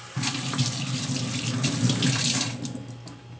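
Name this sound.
water tap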